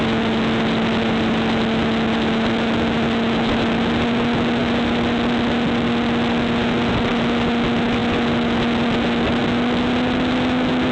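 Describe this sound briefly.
Electric motor and propeller of an FPV model plane running at steady cruise throttle, a steady hum over a loud hiss.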